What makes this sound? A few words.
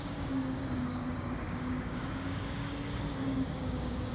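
concrete pump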